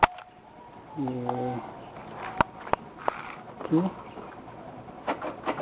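The ignition key switch of a Yamaha T135 moped being turned, giving a few sharp mechanical clicks in the middle of the stretch. A few more clicks come at the start.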